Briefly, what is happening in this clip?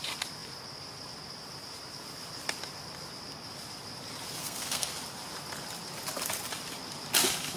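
Forest ambience: a steady high-pitched insect drone with several short rustles of dry leaves and twigs.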